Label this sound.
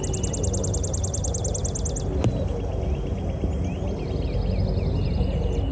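golf shot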